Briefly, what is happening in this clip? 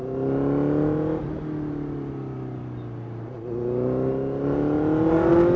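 Honda CBR650F's 649cc inline-four engine heard on board while riding.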